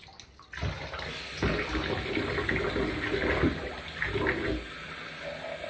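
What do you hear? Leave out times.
Bathwater sloshing and splashing as a plastic cup scoops and pours it in a tub.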